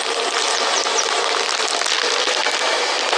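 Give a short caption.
Handling noise: irregular rustling and crackling, with sharp clicks scattered through it over a steady hiss.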